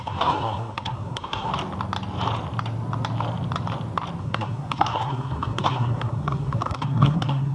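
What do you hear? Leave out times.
Toy RC dump truck driving on a wooden tabletop: its small single-speed electric motor and gearing run with a low hum that swells at times, over a steady stream of small, rapid clicks.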